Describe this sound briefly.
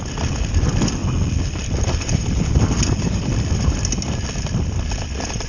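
Mountain bike ridden fast downhill on a muddy, leaf-covered dirt trail: a continuous heavy rumble of wind buffeting the camera's microphone and tyres on the ground, with frequent clicks and rattles from the bike over bumps.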